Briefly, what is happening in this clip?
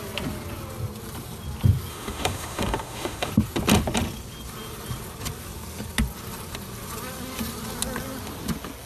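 Honey bees buzzing steadily around an exposed colony, with scattered sharp clicks and knocks of a serrated blade cutting comb away from the wooden boards.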